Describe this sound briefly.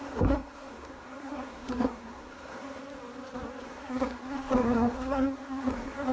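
Many honeybees buzzing around an open hive in a steady, wavering hum. Frequent short sharp knocks sound over it.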